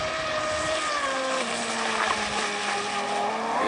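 Cyberstorm RC speedboat's Mamba Monster brushless electric motor whining at high speed. The pitch drops about one and a half seconds in, holds lower, then climbs sharply near the end as the motor speeds up again.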